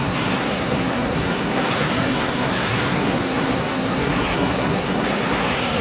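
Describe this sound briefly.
Steady rushing noise with a constant low hum, the general ambience of an indoor roller hockey rink during play, with a few slight swells in the hiss.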